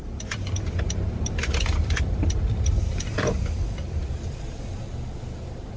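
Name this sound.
car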